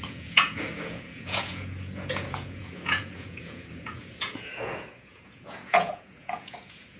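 Sounds of eating at the table: a metal spoon clinking and scraping on a glass plate, with chewing, making a few sharp clicks, the loudest about five and a half seconds in.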